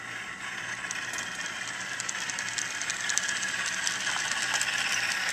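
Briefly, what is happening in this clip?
Model train running on a layout.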